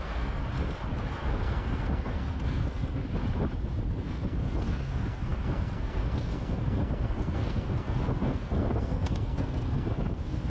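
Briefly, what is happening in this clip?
Wind buffeting a GoPro Hero 10 Black's microphone on a fat bike moving over packed snow, with scattered short clicks and rattles.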